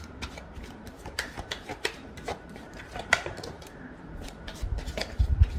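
Tarot cards being shuffled by hand: a faint run of light, irregular card flicks and taps.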